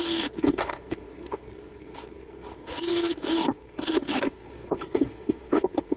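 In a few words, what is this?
cordless drill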